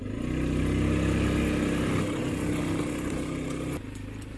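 ATV engine running under light throttle at low speed, its sound swelling about a second in, holding steady, then dropping to a quieter running near the end.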